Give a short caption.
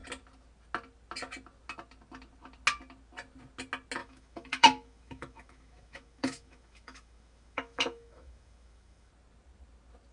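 Screwdriver prying at the lid of a metal paint tin: a run of sharp metallic clicks and knocks, some with a short ring.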